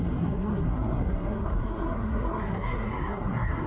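Wind rushing steadily over an action camera's microphone while cycling, with a rooster crowing about two and a half seconds in, one drawn-out call that falls away at the end.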